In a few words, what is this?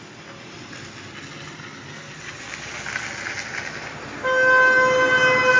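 vehicle horn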